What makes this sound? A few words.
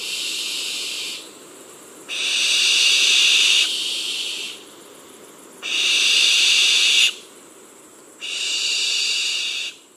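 animal call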